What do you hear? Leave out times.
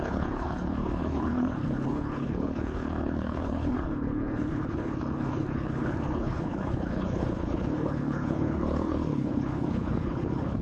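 Dirt bike engine running while riding, its note rising and falling with the throttle.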